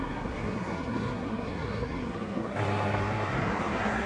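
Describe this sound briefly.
Road traffic: cars passing and engines running, a steady wash of noise that changes abruptly several times.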